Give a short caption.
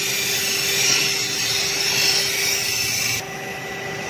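Steel sickle blade pressed against a spinning belt-driven grinding wheel: a steady gritty grinding noise over the hum of the wheel.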